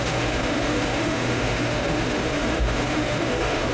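Water running steadily into a bathtub, a constant hiss.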